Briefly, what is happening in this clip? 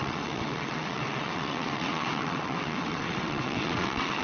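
Caterpillar 992G wheel loader's V8 diesel running hard under load, a steady loud rumble, as the machine lifts its bucket and loads a haul truck.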